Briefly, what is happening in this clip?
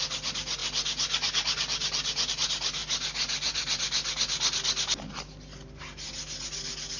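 Quick back-and-forth rubbing strokes on leather, in two runs with a short pause between.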